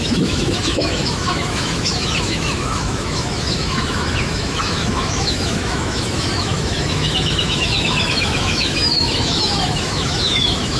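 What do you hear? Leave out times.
High-pitched chirping and squeaking calls that come in short, rapidly repeated bursts, on and off throughout, with a few brief lower calls.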